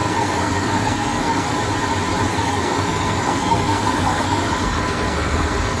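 Proto-Trak L2 CNC lathe running, spindle turning the propeller shaft while the turning insert takes a roughing cut along its taper: a steady machine hum and hiss with a faint constant whine.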